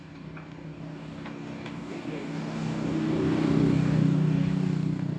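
A motor vehicle's engine passing by: its steady note grows louder, is loudest about three and a half seconds in, then fades away. A few faint clicks sound over it.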